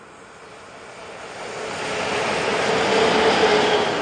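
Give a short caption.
Two SBB electric locomotives.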